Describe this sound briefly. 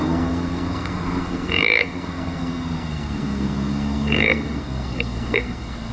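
Three short, raspy animal calls over a steady low hum.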